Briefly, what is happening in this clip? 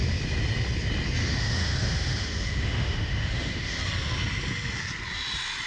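Zip-line pulley trolley running fast along a steel cable.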